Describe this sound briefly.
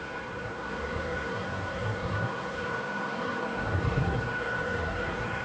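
Hoover Quest 1000 robot vacuum running, a steady motor whine, with a few low thumps.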